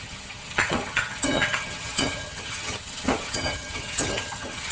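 Chopped onions with green chilli thecha sizzling in oil in a metal pan. From about half a second in, a metal slotted spatula scrapes and clinks against the pan about twice a second, and the pan rings briefly after each stroke.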